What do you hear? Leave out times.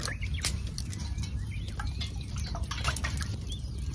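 Aluminium mess tin filled with water and handled on a metal mesh camp table.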